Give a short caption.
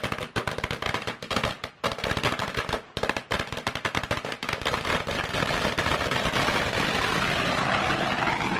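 A long string of firecrackers bursting inside a brick firecracker kiln.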